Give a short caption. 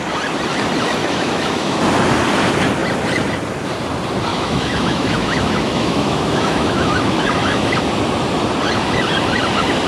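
Ocean surf breaking and washing up a sandy beach, a steady rush of water.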